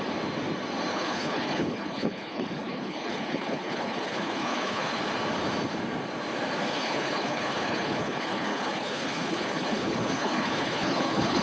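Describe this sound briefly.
Airbus A330-223's Pratt & Whitney PW4000 turbofans running at taxi idle: a steady rushing hum with a high, even whine.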